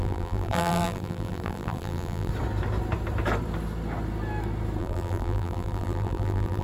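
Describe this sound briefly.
JCB 3DX backhoe loader's diesel engine running steadily while it digs, with one short vehicle horn blast.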